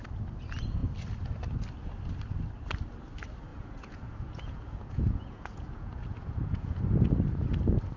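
Footsteps of a person walking on a paved footpath, irregular short taps over a low uneven rumble.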